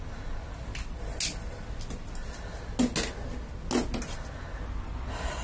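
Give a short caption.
Scattered sharp clicks and taps at irregular intervals.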